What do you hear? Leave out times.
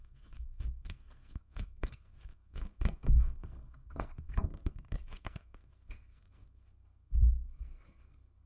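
A deck of cards being shuffled by hand: a quick run of short crisp card clicks and flicks.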